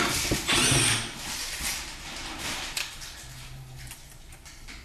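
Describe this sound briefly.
Cordless drill/driver driving small screws into the soft wood of a drawer box to fix an outlet plate, in about five short spurts with quieter handling between them.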